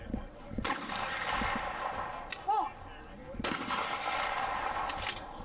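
Two loud trap-shooting shotgun reports, about a second in and about three and a half seconds in, each trailing off in an echo across the field. The second follows a short shouted call for the target by about a second, and a fainter shot from elsewhere on the range falls between them.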